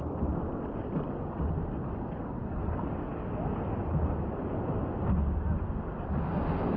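Wind buffeting the microphone over ocean surf washing and sloshing around a surfboard at water level; a steady, rumbling noise with no distinct events.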